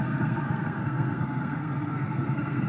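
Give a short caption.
A few short scrapes and clicks of a knife working along a fish on a cutting board.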